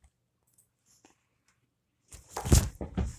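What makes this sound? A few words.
handling noise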